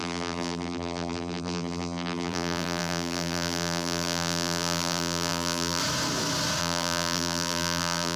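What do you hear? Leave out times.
Orion VII 3G transit bus engine running very loud and struggling: a steady low drone with a hiss over it that does not let up. The uploader suspects a turbo problem.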